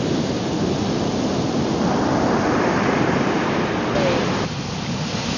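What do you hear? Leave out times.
Ocean surf breaking on a sandy beach: a continuous rush of water that swells and eases as successive breakers crash and their foam washes up the sand.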